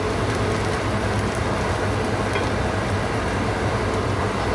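Cherry-balsamic glaze left in the hot pan sizzling in a steady, even hiss after the burner is turned off, over a low hum, with a faint click about two and a half seconds in.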